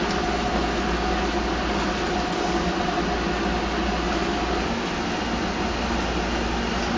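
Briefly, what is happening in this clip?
Steady kitchen machine noise and hum.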